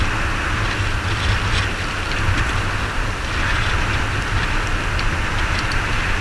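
Wind buffeting a helmet-mounted camera's microphone while cycling: a steady low rumble with an even hiss above it.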